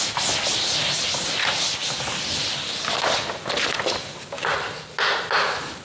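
A cloth rubbing across a chalkboard, wiping it clean with a steady scratchy swish. This is followed, in the second half, by a few short, sharp chalk strokes as writing starts on the board.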